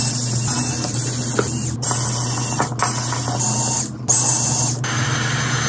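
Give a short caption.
Small clicks and taps of repair tools on a phone.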